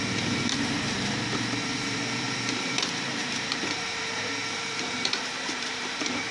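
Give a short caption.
HP LaserJet Pro MFP M177fw colour laser printer running with its side cover off as it initializes.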